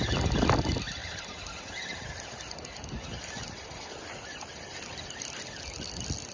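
Wind buffeting the microphone for about the first second, then a quieter steady outdoor hiss while a spinning reel is worked against a small hooked bass.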